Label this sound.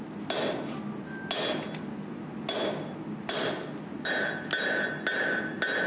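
anvil hammering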